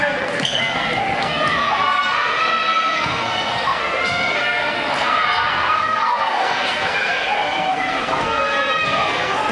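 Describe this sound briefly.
Gymnasium sound of a basketball game in play: a ball being dribbled on the hardwood floor amid many overlapping voices of players and spectators calling out, echoing in the large hall.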